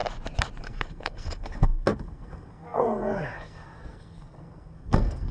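Knocks and clicks of a handheld camera being handled and clipped in place, over the low steady rumble of a pickup truck. A short falling voice-like sound comes about two and a half seconds in, and a sharp knock near the end.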